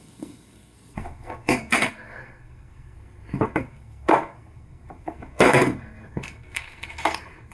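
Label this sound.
falling objects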